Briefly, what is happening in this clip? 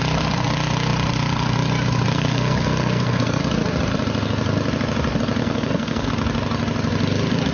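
Kress engine of a small racing outrigger bangka running steadily at idle during an engine test.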